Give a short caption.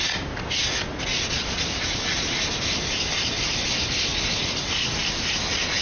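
A 320-grit sanding sponge rubbed back and forth over a cast-resin figure part, making a steady high scratchy hiss of quick short strokes.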